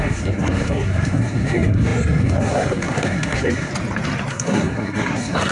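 Murmur of people talking nearby, with a few clopping hoof steps from racehorses being walked in.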